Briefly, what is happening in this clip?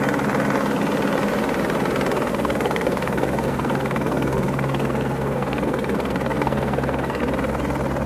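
Single-engine helicopter in flight.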